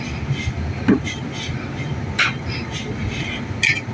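Three faint, short clicks spread through a quiet stretch: a serving spoon touching the plate as diced peppers are spooned onto an omelette.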